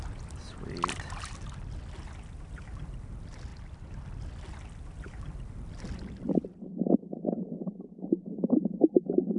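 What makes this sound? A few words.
water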